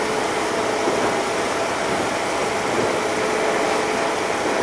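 Running sound of a JR Central 211 series 5000-subseries electric multiple unit, heard from inside the front car: a steady rumble and hiss with a faint steady tone over it.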